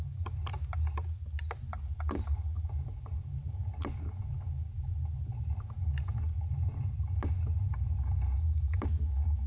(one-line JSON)
{"title": "Lithuania, Narkunai, dried wisp in wind", "date": "2012-04-24 15:50:00", "description": "recorded with contact microphone", "latitude": "55.47", "longitude": "25.55", "altitude": "126", "timezone": "Europe/Vilnius"}